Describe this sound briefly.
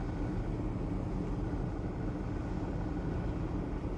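A steady low engine rumble, with indistinct voices over it.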